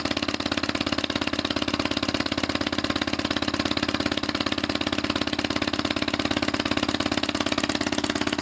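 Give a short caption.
Homemade two-stroke engine running on compressed air, a steady fast running sound.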